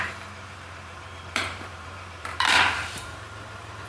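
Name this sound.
clinks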